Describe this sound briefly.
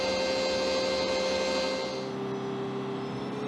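Steady machinery hum on an aircraft flight line, made up of several held whining tones.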